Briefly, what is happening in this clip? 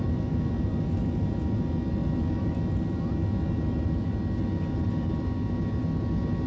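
Boeing 737-800's CFM56-7B turbofan at take-off thrust during the take-off roll, heard from inside the cabin beside the engine: a loud, steady rumble with steady whining fan tones.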